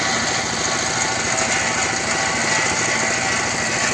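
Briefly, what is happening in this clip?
Homemade diesel-powered mobile circular sawmill running, its diesel engine driving a circular saw blade that rips a log lengthwise.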